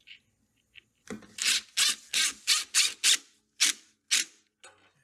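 A run of rasping, rubbing strokes, about three a second, starting about a second in: a gloved hand working the rubber drive belt against the Cub Cadet's transmission pulley and its guards.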